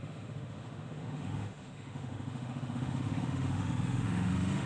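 Motor vehicle engine running with a low hum, growing steadily louder as it approaches.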